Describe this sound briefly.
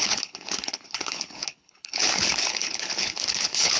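Clear plastic parts bags crinkling and rustling as they are handled.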